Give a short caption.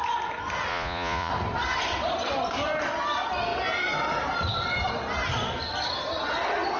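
Basketball bouncing on a hardwood gym floor, with short high squeaks of sneakers and crowd voices echoing in the gym.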